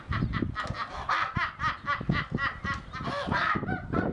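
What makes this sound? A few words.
laughter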